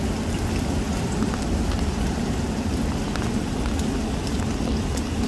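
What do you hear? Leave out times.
Steady rain falling on wet leaves, with scattered sharp drop ticks, over the low, even rush of a flowing river.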